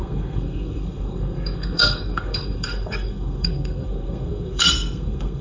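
Small hard clinks from handling at a kitchen countertop while umeboshi plums are pitted by hand. There are two sharp clinks, about one and a half and four and a half seconds in, with a few lighter ticks between them.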